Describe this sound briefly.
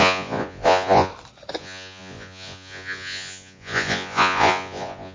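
Hard plastic bunny-shaped cases handled in the hands: irregular sharp plastic clicks and snaps, about a dozen loud ones, with softer crackling and rustling between.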